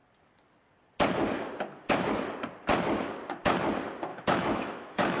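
A shotgun fired six times in a steady rapid string, about one shot every 0.8 seconds, each blast trailing off before the next.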